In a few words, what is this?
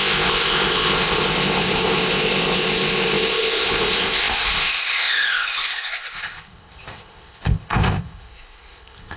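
power saw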